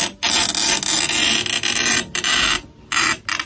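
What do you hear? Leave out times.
Circle glass cutter's wheel scoring a circle into a sheet of glass.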